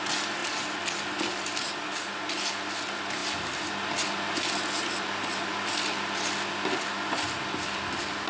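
Wooden spatula scraping and stirring whole spices (dried red chillies, cumin, fennel and coriander seeds) across a flat non-stick tawa as they dry-roast, with irregular scrapes and little clicks of seeds over a steady faint hum.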